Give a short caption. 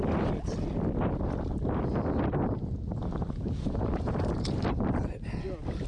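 Wind buffeting the microphone.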